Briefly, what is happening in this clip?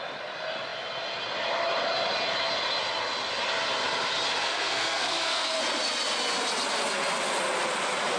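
Boeing 777-300ER's GE90 jet engines on landing approach, passing low overhead.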